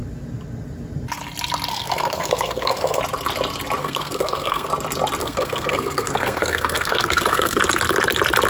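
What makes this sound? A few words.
pouring liquid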